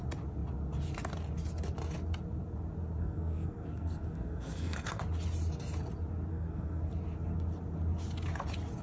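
Pages of a spiral-bound sketchbook being turned by hand: several short paper rustles and flaps, the loudest a little past halfway and another near the end, over a low steady hum.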